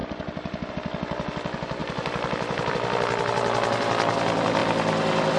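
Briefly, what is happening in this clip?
Bell UH-1H Huey helicopter flying by.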